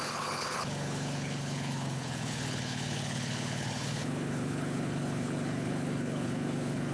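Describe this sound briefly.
Fire engines' engines running steadily at a constant speed, powering the pumps that feed the hoses.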